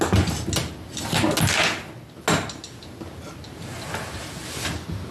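Metal knocks, rattles and scraping as the bare frame of a Yamaha PW50 minibike is lifted up off its engine and rear swingarm assembly. Several knocks and a longer scraping rattle come in the first two seconds, a sharp clunk follows, and then quieter handling noise.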